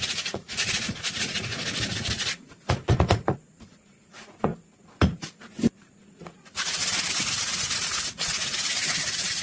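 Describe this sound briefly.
Sandpaper in a hand sanding block rubbed hard along a wooden rifle stock.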